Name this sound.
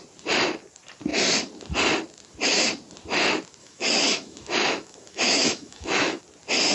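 breathing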